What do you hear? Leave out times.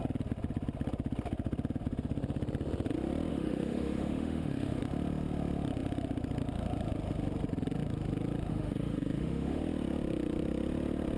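Dirt bike engine running under way, its pitch rising and falling over and over as the throttle is opened and closed.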